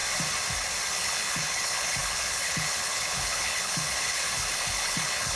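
Steady hiss of compressed air from the truck's air system as the Versatran Retriever's air-operated loading ramp lowers.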